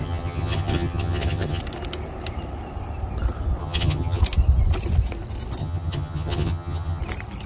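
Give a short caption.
Wind rumbling on the microphone of a moving small electric ride, with quick rattling clicks from the ride's frame and loose parts as it rolls over cracked pavement and a railroad crossing.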